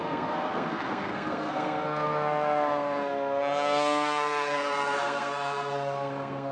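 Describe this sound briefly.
Single-engine floatplane's piston engine and propeller running at low power on the water.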